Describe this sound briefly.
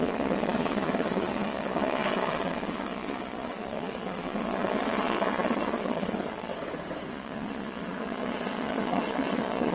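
A military UH-60 Black Hawk helicopter flying overhead, its rotor and engine noise steady throughout and rising and falling in loudness several times as it circles, with some voices underneath.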